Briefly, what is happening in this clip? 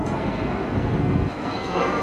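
New York City subway train running on the tracks.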